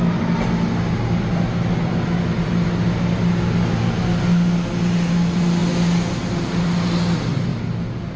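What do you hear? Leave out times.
R211A New York City Subway train pulling into the station and slowing to a stop: its motor whine falls in pitch as it slows, over a steady hum and wheel-on-rail noise.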